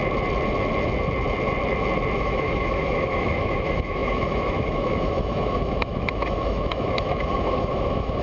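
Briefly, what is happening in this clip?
Steady rush of wind on the microphone of a camera mounted on a moving road bicycle, with a few brief knocks.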